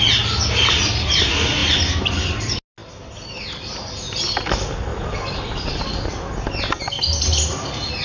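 Birds chirping and calling, busy and overlapping at first. After a brief drop-out about three seconds in, the chirps are sparser, with a couple of sharp clicks.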